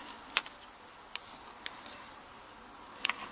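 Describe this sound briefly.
Small hand-handling noises.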